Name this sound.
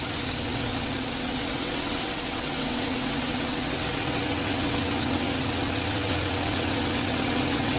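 spray gun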